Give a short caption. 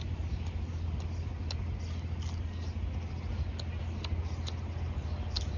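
Close-up chewing and wet mouth clicks and smacks from eating by hand, many short sharp clicks at irregular intervals, over a steady low rumble.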